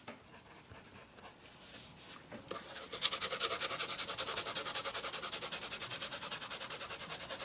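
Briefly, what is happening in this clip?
Hard graphite pencil scratching rapidly back and forth on drawing paper, hatching and cross-hatching a shading square.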